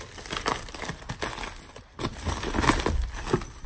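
Packaging being opened by hand: irregular crinkling and rustling with small tearing crackles, loudest just before three seconds in.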